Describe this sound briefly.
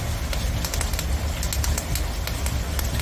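Prairie dogs nibbling dry, uncooked noodle strands.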